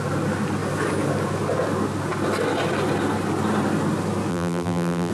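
A steady low hum, with a couple of faint brief rustles about one and two and a half seconds in.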